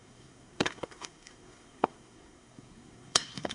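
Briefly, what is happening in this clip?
Viking axe with a fiberglass handle chopping and splitting wood: about a dozen sharp blows at irregular intervals, some in quick pairs.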